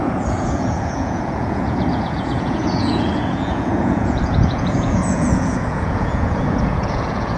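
Outdoor garden ambience: a steady low rumble, with small birds chirping faintly now and then in the background. There is a single bump about four seconds in.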